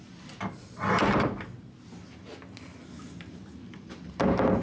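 Wooden closet doors being pushed shut, with one door bump about a second in and another near the end.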